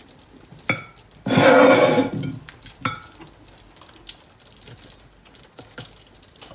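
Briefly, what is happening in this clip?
Knife and fork carving a roast chicken on a plastic cutting board: scattered clicks and scrapes of the cutlery against the bird and the board.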